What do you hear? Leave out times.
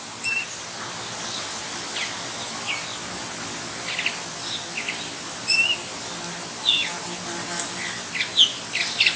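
Woodland songbirds calling.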